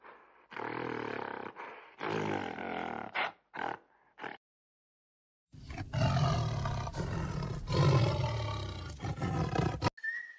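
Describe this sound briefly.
A string of wild animal calls cut one after another. First come short pitched calls and grunts from a mountain gorilla.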